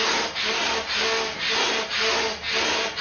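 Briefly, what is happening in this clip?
Stansport double-action hand pump inflating a float tube.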